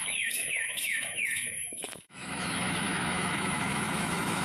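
Short falling calls from a bird, repeated a few times in the first two seconds. About two seconds in they give way to the steady hum of a motor scooter riding along a paved road, with road and wind noise, growing slightly louder.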